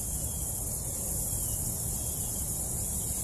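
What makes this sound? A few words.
hiss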